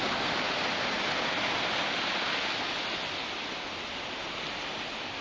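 Small waves breaking and washing up a sandy shore: a steady rushing hiss of surf that eases off slightly about halfway through.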